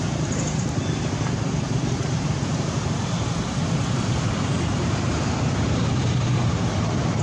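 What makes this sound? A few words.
traffic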